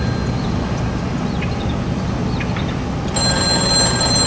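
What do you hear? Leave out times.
Payphone ringing with an incoming call.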